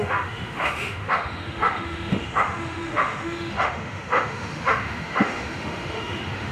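A dog barking repeatedly, about a dozen sharp barks at roughly two a second, stopping about five seconds in.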